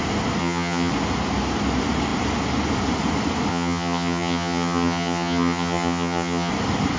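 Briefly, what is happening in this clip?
Small waterfall pouring over a rock ledge into a shallow pool: a steady, even rush of falling water.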